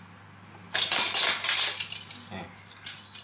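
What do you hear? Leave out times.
Bursts of close handling noise, rustling with light clinks, as freshly sliced paper scraps are gathered up in the hands.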